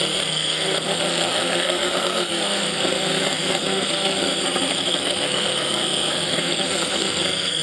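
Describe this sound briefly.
Brushless motors and propellers of a Quadrixette 30 FPV quadcopter, heard from its onboard camera: a loud, steady whine whose pitch keeps rising and falling as the throttle changes.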